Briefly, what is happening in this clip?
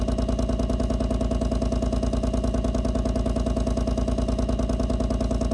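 The pump that drives the ink-and-water flow, running steadily as a continuous hum with a deep rumble, recorded from inside the box that houses it.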